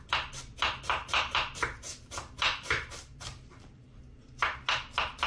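Kitchen knife slicing red onion on a wooden cutting board: quick, even knife strikes about four a second, a short pause a little past halfway, then a few more strokes before they stop.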